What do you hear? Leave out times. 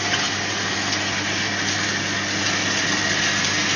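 Märklin H0 model trains, diecast locomotives pulling tin-plate wagons, running on stamped-steel M-track: a continuous mechanical rattle of wheels and motors over the metal rails, with a steady low hum underneath.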